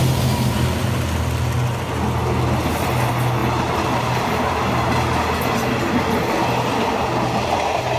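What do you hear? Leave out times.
Diesel locomotive hauling a passenger train, its engine running steadily as it approaches.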